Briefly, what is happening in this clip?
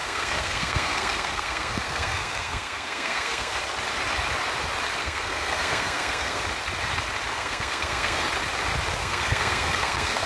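Skis sliding over groomed snow with a steady hiss, while wind rumbles and buffets on the microphone.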